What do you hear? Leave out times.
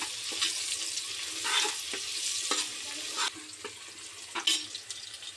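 Sliced onions and whole spices sizzling in hot mustard oil in an aluminium pressure cooker, with a steel ladle scraping and clicking against the pot as they are stirred.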